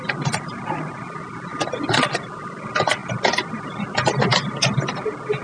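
Computer keyboard being typed on: a scattered run of faint, sharp keystroke clicks at an uneven pace, over a faint steady tone.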